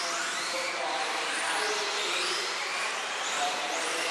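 Several 4WD off-road RC cars racing on an indoor track. Their motors whine in short, high rises and falls in pitch as they accelerate and brake, one after another.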